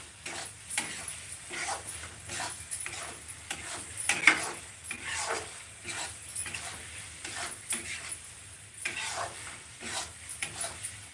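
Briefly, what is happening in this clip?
Steel spatula stirring and scraping chicken masala around a kadai.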